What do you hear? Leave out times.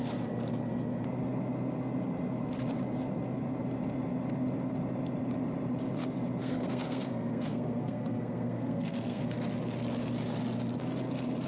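Steady low hum under scattered light rustles and clicks of a tuna pouch being handled.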